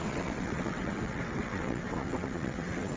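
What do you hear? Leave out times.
Freight train of car-carrier wagons rolling across a concrete viaduct overhead.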